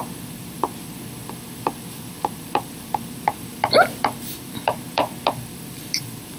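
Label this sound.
stylus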